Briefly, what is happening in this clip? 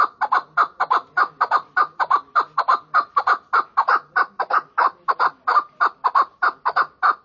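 Caged chukar partridge calling: a long, rapid run of short repeated clucking notes.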